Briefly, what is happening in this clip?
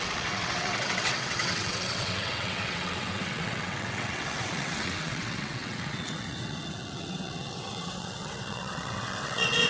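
Street traffic: a steady engine rumble.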